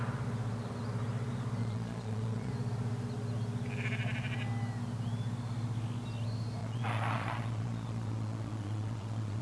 Pause Cellos
A circle of 24 wood and steel cello bodies and drums with extra long necks. each has one string.Distant cattle grid and Cumbrian sheep.